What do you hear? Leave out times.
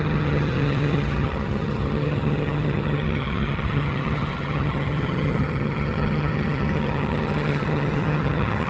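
Small farm tractor's engine running steadily under load as it ploughs through deep mud.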